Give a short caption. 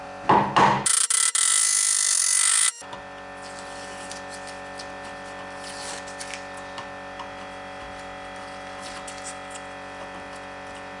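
Steady machine hum made of several fixed tones.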